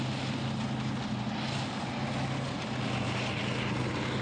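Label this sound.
tank, gunfire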